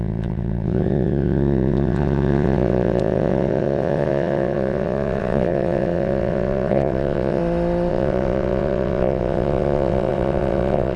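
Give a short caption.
Yamaha MT-09 inline-three engine, fitted with an aftermarket exhaust, accelerating hard through several upshifts: the revs climb and drop sharply at each shift.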